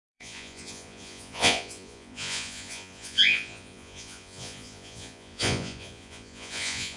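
Cockatiels moving about on a metal wire cage, their claws and beaks clinking and knocking on the bars, with light rustling between the knocks. A short chirp comes about three seconds in.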